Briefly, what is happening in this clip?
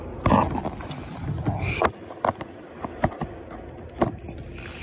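Handling noise from a phone being set down and adjusted on the floor.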